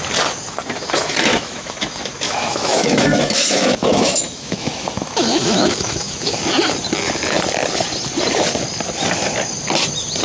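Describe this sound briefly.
Camping gear being handled and set up: scattered knocks, clicks and clatters.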